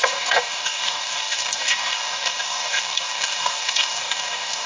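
Scattered small clicks and light scraping of a hand screwdriver working the Torx T10 screws out of an iMac G4's base plate, the loudest click a little under half a second in.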